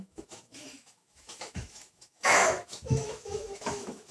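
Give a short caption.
A girl coughing.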